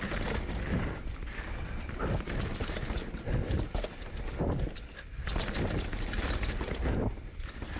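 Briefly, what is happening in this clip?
Canyon Torque enduro mountain bike descending a rough dirt and rock trail at speed: a constant clatter and rattle of the bike and its knobby tyres over roots and stones, with frequent hard thumps as it takes hits.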